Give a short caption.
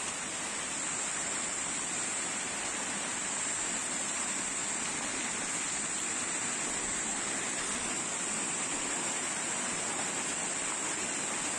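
Mountain stream rushing over rocks: a steady noise of running water that grows gradually louder.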